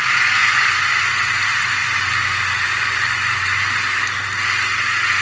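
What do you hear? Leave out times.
A movie car scene, with engine and tyre-skid sounds, played at maximum volume through the small built-in speaker of an older-generation iPod touch. It sounds thin and tinny.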